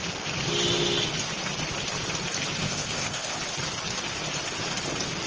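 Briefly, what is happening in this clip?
Heavy rain pouring down onto a waterlogged paved road and ground, a steady, dense hiss of downpour.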